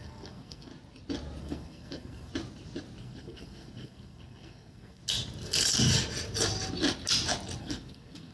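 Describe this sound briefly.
A person chewing and biting rice and chicken feet by hand.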